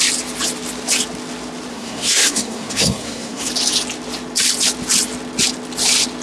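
Clear plastic bag and bubble wrap crinkling and rustling in short, uneven bursts as they are handled and pulled away from a boxed helmet.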